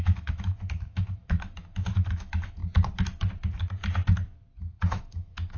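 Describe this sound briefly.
Computer keyboard typing: quick runs of keystrokes broken by a few short pauses.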